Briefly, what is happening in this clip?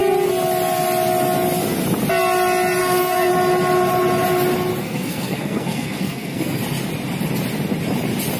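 Diesel locomotive horn sounding two long multi-tone blasts.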